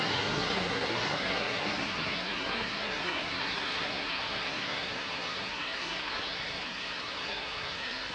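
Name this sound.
rushing noise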